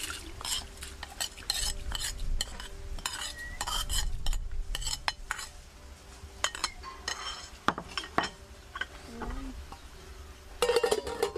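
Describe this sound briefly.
Metal ladle scraping and clinking against a ceramic bowl as soaked rice is pushed off it into a pot of liquid, in a run of irregular scrapes and knocks.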